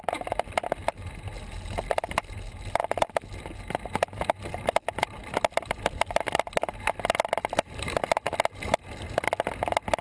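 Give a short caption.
Steady rattle and road noise of a bicycle rolling along a paved path, picked up by an action camera mounted on the bike, with dense rapid clicks and knocks throughout.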